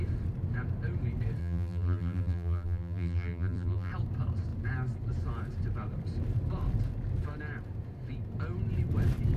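Steady low rumble of a car's engine and tyres heard from inside the cabin while driving, with faint speech from the car radio over it.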